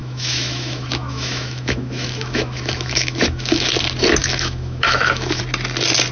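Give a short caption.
Hands squeezing and pulling green slime out of a clear plastic tub, giving irregular crackling, popping and tearing sounds.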